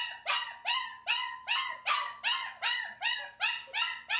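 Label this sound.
puppy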